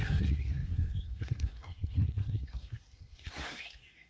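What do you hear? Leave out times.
Water scooped from a shallow pool with a dipper and poured into a clay pot. There are three longer pours.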